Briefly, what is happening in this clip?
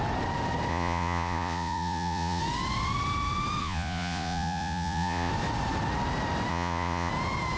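FPV quadcopter's brushless motors whining loud and steadily, the pitch dipping sharply and climbing back again and again as the throttle is cut and punched through turns, over a steady low rumble.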